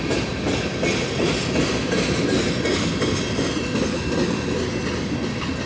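Union Pacific freight train's cars rolling past close by, a steady loud noise of wheels on the rails.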